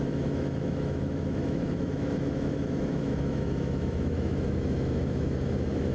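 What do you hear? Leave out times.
Skyranger Classic microlight's engine and propeller droning steadily in flight, heard from inside the cockpit.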